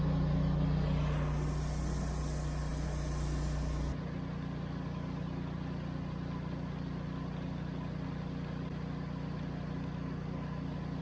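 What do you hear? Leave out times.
Machinery running steadily: an engine hum under a hiss of dry fertilizer pouring off a Brandt 1547LP belt conveyor into a fertilizer spreader.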